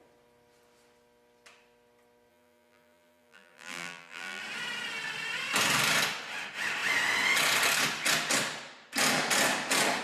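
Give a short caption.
Power drill running on sheet metal screws in bursts, its pitch wavering as it loads.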